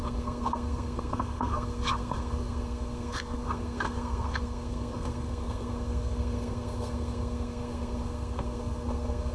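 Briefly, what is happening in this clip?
Sharp metallic clicks, scrapes and clanks of hand tools loosening bolts on the valve cover of an International DT466 diesel.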